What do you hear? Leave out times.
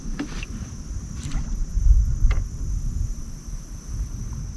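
Water splashing as a hooked bass thrashes at the surface near a kayak.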